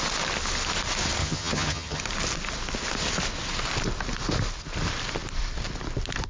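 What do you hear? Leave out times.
Rummaging through discarded items: plastic and paper rustling and crinkling, with many scattered knocks and clicks of objects being moved.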